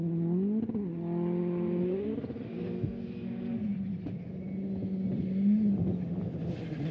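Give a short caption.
Rally cars at full attack on loose stages, one after another: engines revving hard, their pitch climbing and dropping sharply with each gear change and lift, and several loud rushes of hiss as cars pass at speed and spray gravel.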